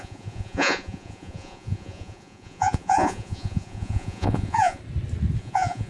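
Puppy giving short, high yips and whines, about six separate calls that each drop in pitch, the loudest about half a second in.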